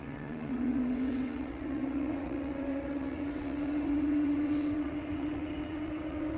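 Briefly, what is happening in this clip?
A Sotetsu 8000 series train's Hitachi IGBT VVVF inverter and traction motors whine in a steadily rising tone as the train accelerates, heard from inside the car.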